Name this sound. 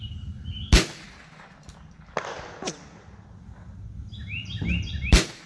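rifle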